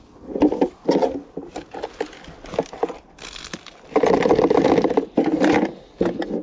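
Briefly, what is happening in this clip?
A small plastic cool box being picked up, carried and opened: knocks and sharp plastic clicks of its lid and handle, with dry leaf litter rustling and crunching underfoot.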